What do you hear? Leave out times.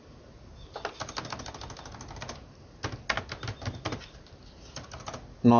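Computer keyboard typing in several short bursts of keystrokes as code is edited.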